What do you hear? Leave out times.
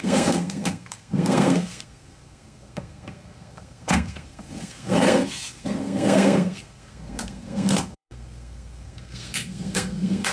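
Small neodymium magnet balls clicking and clattering as they snap together and are pressed into a block, with irregular sharp clicks and longer rattling, scraping sounds as rows of balls slide and roll against each other.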